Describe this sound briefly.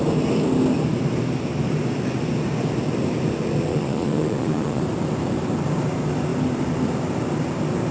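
Steady drone of many engines in slow, dense traffic of motorcycles, scooters and cars creeping along together.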